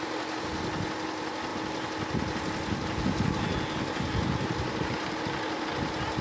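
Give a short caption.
Car engines running at low speed, with a steady hum and an irregular low rumble underneath.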